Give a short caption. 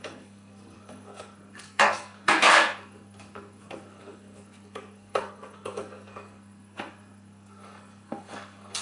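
Scattered clicks, taps and light clatter of a screwdriver and hard plastic parts being handled while the small Phillips screws on an all-in-one PC's stand are undone.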